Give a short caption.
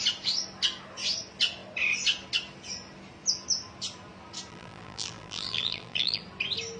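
Long-tailed shrike (pentet) chattering: a dense, continuous stream of short, sharp, high notes, the challenge calling of a bird seeking a rival.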